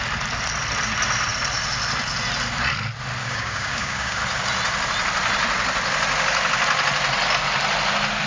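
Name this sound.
tank engine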